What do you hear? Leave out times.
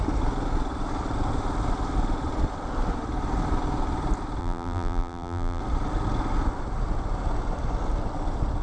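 Motorcycle engine running steadily while riding along, under a continuous rush of road and wind noise.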